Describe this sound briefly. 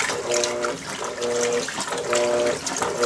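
Electrolux LWI13 top-load washing machine agitating a load in water.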